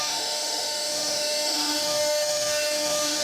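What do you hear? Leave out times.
CNC router spindle running and cutting into a wooden panel: a steady whine with a hiss of cutting.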